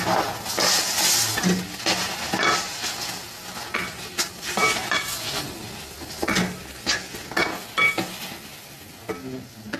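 Spatula stirring diced bottle gourd in an aluminium pressure-cooker pan, scraping and tapping the metal in irregular strokes over a faint sizzle of the vegetables frying in oil. The stirring stops near the end.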